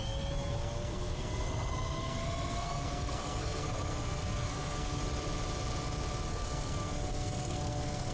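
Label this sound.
RC helicopter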